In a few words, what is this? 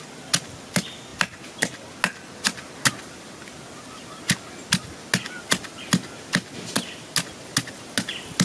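mortar and pestle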